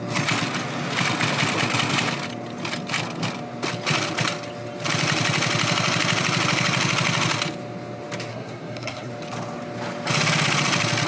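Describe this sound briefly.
Industrial sewing machine stitching a leather boot upper in stop-start runs.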